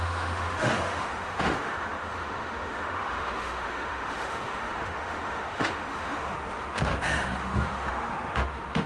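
Steady hiss and low hum from a steaming samsa tandoor as its blanket covers are handled, broken by a handful of sharp knocks and thumps, the loudest about six and a half seconds in.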